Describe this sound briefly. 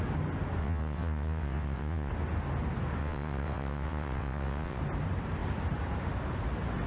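Steady city traffic noise with a low rumble, unbroken throughout.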